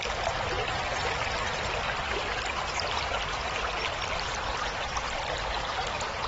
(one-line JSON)
{"title": "old part of river drava, melje - walk along the stream", "date": "2014-03-16 11:23:00", "latitude": "46.55", "longitude": "15.69", "timezone": "Europe/Ljubljana"}